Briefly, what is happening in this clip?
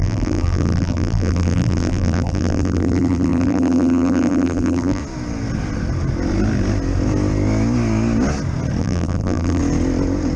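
Enduro motorcycle engine heard from on board, revving up and down continuously as the bike is ridden through the race course.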